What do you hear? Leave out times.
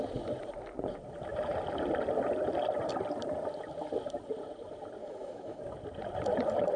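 Scuba diver breathing through a regulator underwater.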